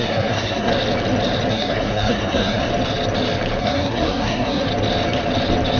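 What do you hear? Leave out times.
Drummond metalworking lathe running steadily with a brass bar spinning in the chuck, a continuous mechanical whirr with a faint regular ticking.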